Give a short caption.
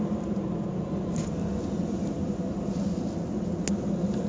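Steady mechanical hum of an air conditioner's outdoor unit, with a few faint clicks over it.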